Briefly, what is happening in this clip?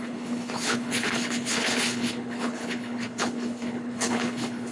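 Clothes and fabric packing cubes being handled and packed.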